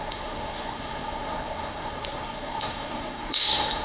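Small clicks of a helmet chin strap and its fastener being adjusted and done up at the chin, over a faint steady hum. A single louder, brief snap of the strap hardware comes about three and a half seconds in.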